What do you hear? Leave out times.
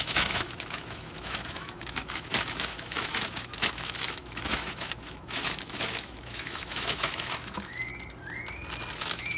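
Plastic poly mailer crinkling and rustling as a wrapped package is pushed into it and the bag is handled.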